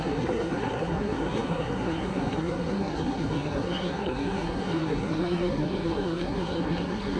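Steady drone of a JCB 3DX backhoe loader's diesel engine working under load as it swings its bucket to load mud.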